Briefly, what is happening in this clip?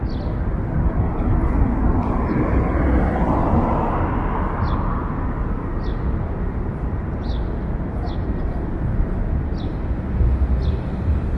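City street traffic.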